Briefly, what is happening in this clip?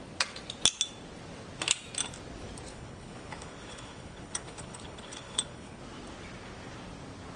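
Scattered light metallic clicks and clinks of a screwdriver on terminal screws and of small metal parts being handled, as the motor leads are disconnected from the forward/reverse switch's terminal block on a Bridgeport mill.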